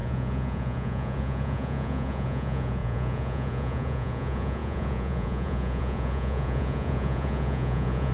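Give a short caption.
JCB backhoe loader's diesel engine running steadily under load while its front loader bucket pushes and grades loose soil and stones.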